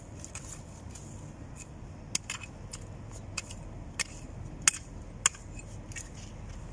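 Garden hoe chopping and scraping into loose soil: a string of faint, sharp ticks and scrapes at irregular intervals, the loudest about four and a half seconds in.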